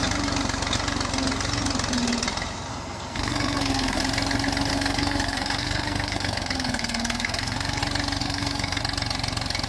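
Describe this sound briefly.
Diesel farm tractor engine running steadily under load as it pulls a tine cultivator through a cotton field.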